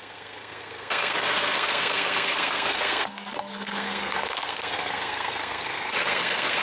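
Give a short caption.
A car's engine running while its tyre rolls over plastic toys, with clusters of sharp cracks and snaps as the plastic breaks under the weight. The background changes abruptly several times.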